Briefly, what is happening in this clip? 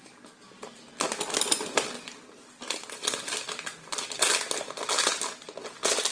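Plastic toy-kit packaging and small plastic pieces being handled.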